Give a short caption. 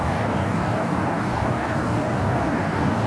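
Urban park ambience: a steady hum of city traffic with faint, indistinct voices.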